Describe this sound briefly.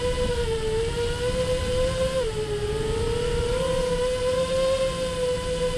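FPV drone's electric motors and propellers whining in flight, the pitch rising and falling with the throttle and dipping sharply a few times, over a low rumble of wind noise.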